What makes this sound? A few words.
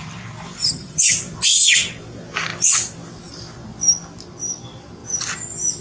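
monkey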